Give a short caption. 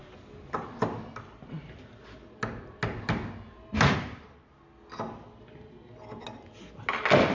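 Irregular metal knocks and clanks: a hammer striking a wrench fitted to the shaft of a brushless skateboard motor to force it apart.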